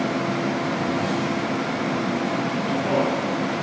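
Steady background room noise, an even hum with no distinct events, and a brief faint sound about three seconds in.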